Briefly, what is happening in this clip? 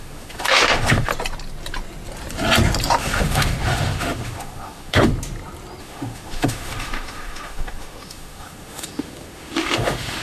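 Table knife sawing through a cooked steak on a wooden cutting board, in irregular spells of short scraping strokes, with a few sharp knocks of the blade and fork against the board.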